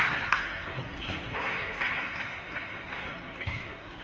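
Table tennis rally: the ball clicks sharply off bats and table, about two or three hits a second, and the rally stops about half a second in. After that only fainter hall noise with a few light ticks remains.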